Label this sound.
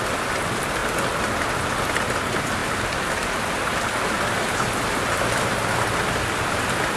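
rain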